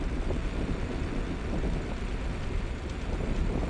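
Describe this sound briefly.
Riding noise of a moving electric scooter: wind buffeting the microphone over the rumble of the tyres on the road, steady with no distinct events.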